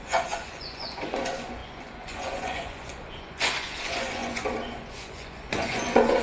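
Soft grass broom swept over a tiled floor in several short swishing strokes, pushing a plastic crisp packet along, with the loudest stroke near the end.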